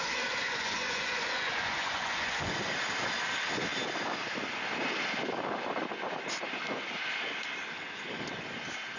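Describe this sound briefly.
Electric express train passing at speed.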